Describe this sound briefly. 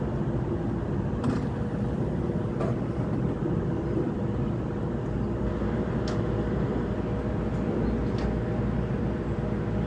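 NJ Transit Bombardier bilevel commuter train coming to a stop.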